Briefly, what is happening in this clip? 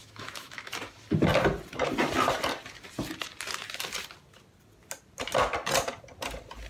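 Stiff strips of dictionary paper rustling and crinkling in irregular bursts as they are handled, set in place and pressed down into hot glue, with scattered light clicks between.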